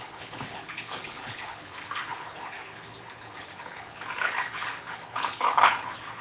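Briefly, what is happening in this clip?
A sheet of black card being handled and cut with scissors: rustling, scraping and blade snips.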